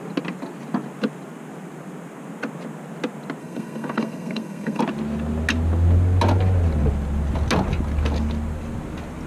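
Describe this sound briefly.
Scattered plastic clicks and taps as the truck's taillight housing is handled and pushed back into place on its clips.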